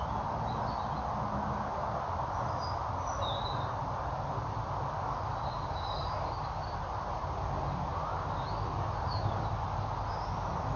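Outdoor ambience: a steady background hum with small birds chirping faintly now and then, and faint high ticks about once a second.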